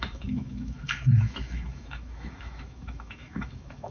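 A person chewing a mouthful of chocolate chip cookie with soft, scattered mouth clicks, and a short closed-mouth "mm" hum about a second in.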